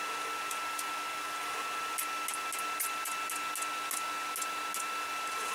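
Light plastic clicks and taps from a Sony Bloggie MHS-CM5 camera's zoom lens assembly being tapped and turned over in the fingers: about a dozen sharp, irregular clicks over some three seconds, starting a little past the middle, with a few fainter ones before. The lens element inside has come loose and falls back and forth when the unit is tapped or tilted.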